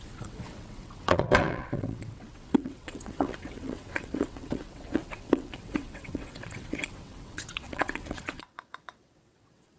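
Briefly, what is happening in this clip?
Close-miked biting and chewing of chocolate moulded into tools such as a wrench.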